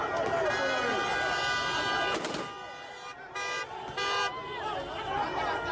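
Vehicle horn sounding one long blast of about two seconds, then two short toots, over a crowd of people shouting.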